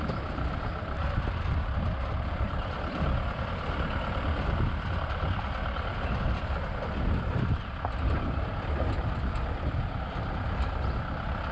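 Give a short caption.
Safari vehicle's engine running steadily as it drives, a constant low rumble.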